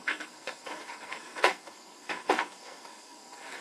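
Small handling sounds: a few sharp clicks and taps, about five in all, as a cardboard advent calendar and a small plastic tube are handled, over a faint steady hiss.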